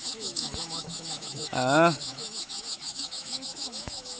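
Insects buzzing in a high, rapid, even pulse, about eight beats a second, with a short vocal call from a person about one and a half seconds in.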